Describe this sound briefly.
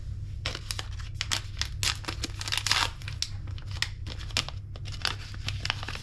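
Brown paper sachet being torn open and crinkled by hand.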